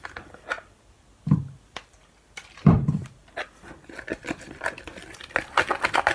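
Sticky clear glue slime being stirred with a wooden stick in a plastic tub, making wet clicking and crackling that builds up over the last few seconds. A soft knock comes about one and a half seconds in, and a louder thump just before three seconds.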